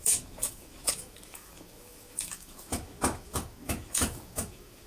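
Close-miked wet chewing and lip smacking on a mouthful of spicy instant noodles: a string of short, sharp, wet clicks, the loudest about a quarter second in.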